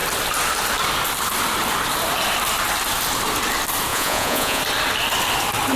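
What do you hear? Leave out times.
Water drops falling in a cave: a dense, steady patter of drips with frequent short pitched plinks of drops landing in water.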